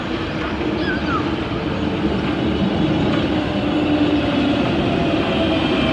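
London Underground 1996 Stock Jubilee line train running into the platform, its rumble growing steadily louder as it approaches. A whine of several steady tones from its traction motors comes up near the end as it slows into the station.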